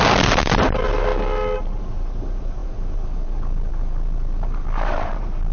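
Car collision recorded by a dashcam: a burst of crash noise with a car horn sounding for the first couple of seconds. Then a steady low engine rumble, with a brief swell of noise about five seconds in.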